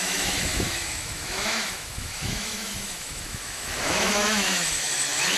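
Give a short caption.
Homebrew wooden-frame quadcopter's electric motors and propellers buzzing in flight.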